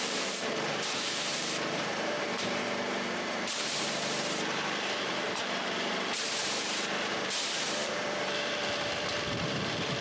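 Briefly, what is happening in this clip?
Pressure washer running, with its lance blasting water onto a concrete pad.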